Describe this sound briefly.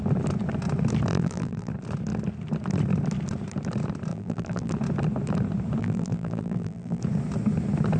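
Riding noise picked up by a camera mounted on a bicycle: a steady rumble.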